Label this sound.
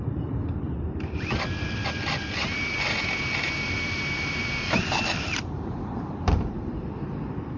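drill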